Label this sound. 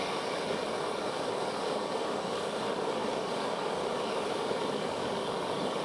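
blowtorch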